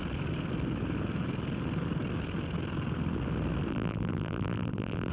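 Steady drone of an airship's propeller engines, a low rumble under an even hiss.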